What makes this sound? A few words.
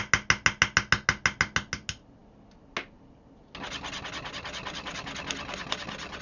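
engraving tools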